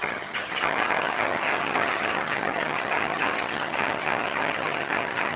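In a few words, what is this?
applause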